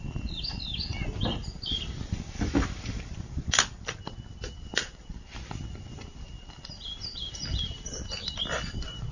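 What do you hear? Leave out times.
Twigs burning in a small folding metal wood stove, a low flame rush with a few sharp crackling pops, while small songbirds chirp in the background.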